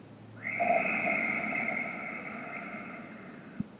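A person's long audible exhale, starting about half a second in and fading away over some two and a half seconds.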